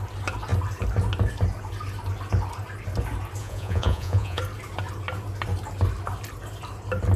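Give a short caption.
Utensil stirring meat in watery gravy in a cooking pot: irregular clinks and scrapes against the pot, with the liquid sloshing.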